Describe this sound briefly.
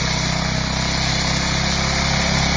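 Small petrol engines of radio-controlled mowers running steadily while cutting long grass and nettles.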